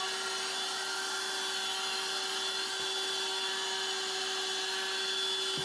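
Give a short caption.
Cordless handheld vacuum cleaner running steadily on carpet: one constant motor tone over an even airflow hiss.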